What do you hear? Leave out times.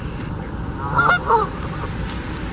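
Waterfowl calling.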